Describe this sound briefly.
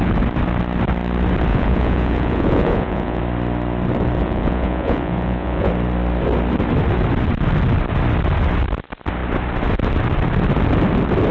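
FPV quadcopter's motors.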